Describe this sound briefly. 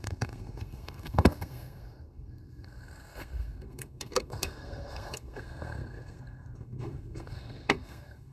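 Plastic engine-bay cover being pressed back into place by hand: irregular clicks and knocks of the plastic panel and its clips seating.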